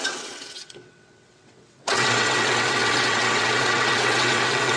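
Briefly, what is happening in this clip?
Atlas/Craftsman 12-inch metal lathe running loud and steady while single-point cutting a thread.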